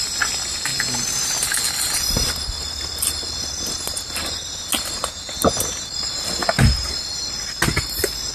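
Steady, high-pitched chorus of forest insects, several shrill tones held together. Over it come a handful of sharp knocks, the loudest about six and a half seconds in.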